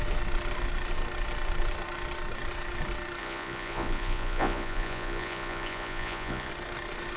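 A boat's Yamaha outboard engines run with a steady hum, under a rumble of wind buffeting the microphone.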